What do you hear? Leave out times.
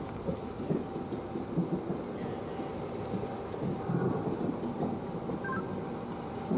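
A slow-moving rake of passenger coaches rolling into a platform, with a steady low rumble and a thin steady squeal, plausibly the wheels on the curve.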